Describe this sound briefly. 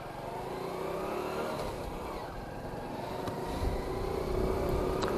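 Honda Pridor's 100cc single-cylinder four-stroke engine running as the bike is ridden.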